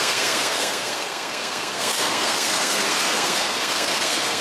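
Dry plastic garbage bag and dried cannabis leaves rustling and crinkling as handfuls are pulled out and packed into a stockpot, a little louder about two and a half seconds in.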